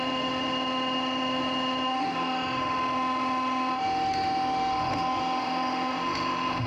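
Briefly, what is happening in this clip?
Electric oil pump running with a steady hum of several tones, pushing clean engine oil through a metered hand nozzle to fill a new oil filter before it is fitted. A few light clicks and taps sound over the hum.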